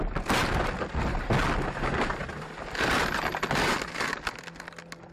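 Car crash heard from inside the vehicle: a rapid run of heavy bangs, crunching and breaking glass that dies away after about four and a half seconds.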